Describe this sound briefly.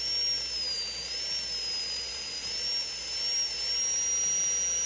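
High-speed dental handpiece running with a steady, high-pitched whine, its pitch sagging briefly a few times as the bur cuts a bevel into the tooth's enamel.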